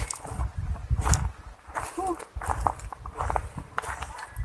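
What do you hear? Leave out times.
Footsteps crunching on loose river gravel and stones, an irregular run of short steps.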